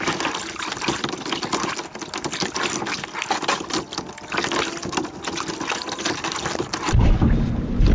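Kayak paddle strokes in calm water: splashing and water trickling off the blades. About six and a half seconds in, loud low rumbling and a few knocks of handling close to the microphone take over.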